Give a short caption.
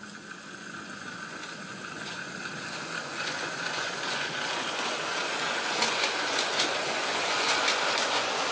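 Hornby B17 OO-gauge model locomotive, tender-driven, running along the layout track hauling its coaches.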